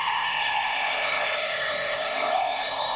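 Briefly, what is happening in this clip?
Belgian emergency vehicle sirens sounding together.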